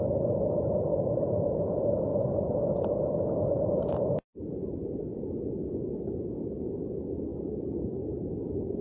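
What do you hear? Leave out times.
Steady, muffled hiss of heavy rain falling on foliage.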